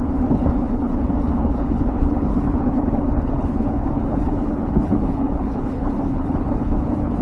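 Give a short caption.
Steady road noise inside a vehicle cruising at highway speed: tyre rumble and engine hum with a constant drone.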